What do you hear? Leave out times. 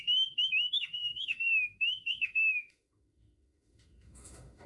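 Javan grey-throated white-eye (opior jawa) calling: two fast runs of short, sharply slurred whistled notes.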